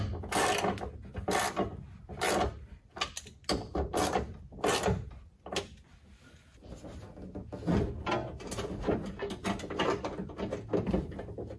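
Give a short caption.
Ratchet wrench clicking in quick runs as the trunk deck lid's hinge bolts are tightened.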